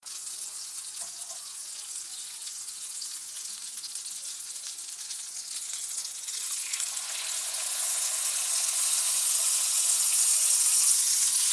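Marinated chicken pieces sizzling in hot oil in a frying pan as they are laid in, the sizzle growing steadily louder and fuller from about halfway through.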